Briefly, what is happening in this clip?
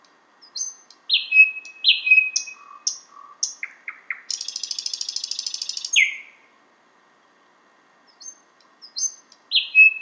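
Thrush nightingale singing.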